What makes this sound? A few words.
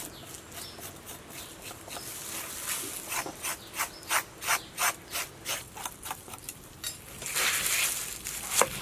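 spoon scraping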